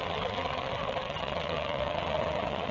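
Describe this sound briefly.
Diesel engines of a JCB 3DX backhoe loader and a Mahindra tractor running and working under load, the engine pitch rising and falling in the first part.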